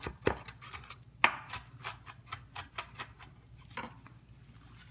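Chef's knife chopping garlic cloves with salt on a wooden cutting board: quick knife strikes, about three to four a second, with one louder blow about one and a half seconds in, growing fainter and sparser toward the end.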